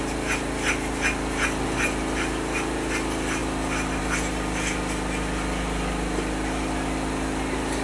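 A wooden spacer block cut from a 2x4 being twisted by hand onto a bolt through the bottom of a frying pan: a faint, regular scraping, about two or three strokes a second, that dies away about halfway through. A steady low hum runs underneath.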